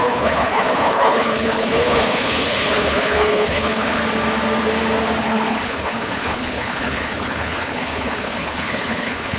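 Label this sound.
drone tones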